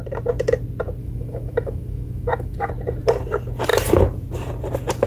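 Small clicks and taps from a bent metal wire light-pad stand being pushed into its plastic holders. The clicks are sparse at first and come thicker and louder from about three seconds in.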